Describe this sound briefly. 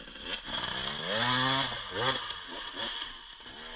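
Dirt bike engine revving hard in repeated bursts, rising and falling in pitch, as the bike claws up a steep muddy bank.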